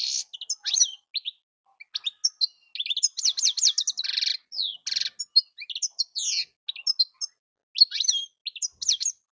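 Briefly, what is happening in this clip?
European goldfinch singing: fast twittering phrases with rapid trills, broken by short pauses.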